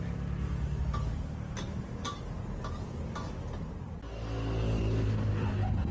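Rice sizzling in a wok while a metal spatula scrapes and clinks against the pan several times. In the second half a passing road vehicle comes in, growing louder and then fading.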